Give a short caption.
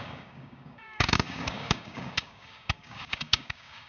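Black-powder flintlock muskets firing in a ragged, uneven volley: a dozen or so sharp reports at irregular intervals, some close together, the louder ones trailing off in echo.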